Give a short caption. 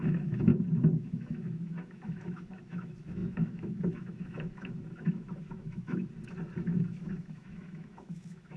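River water lapping and slapping against the side of a boat.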